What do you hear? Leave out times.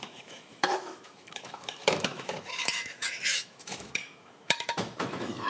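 Kitchen clatter: plates, pans and cutlery clinking and knocking irregularly.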